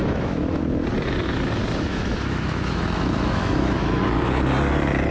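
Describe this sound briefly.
Motocross bike engine heard close up from the rider's helmet camera, revving hard and easing off again and again as it races through the turns and bumps.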